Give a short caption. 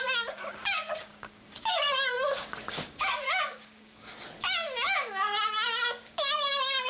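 Small dog 'singing'.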